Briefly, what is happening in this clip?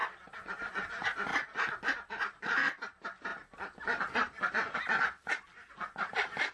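A Golden 300 mother duck calling over her newly hatched ducklings, mixed with their peeping: a dense, unbroken stream of short bird calls, the sound of a protective hen with a fresh brood.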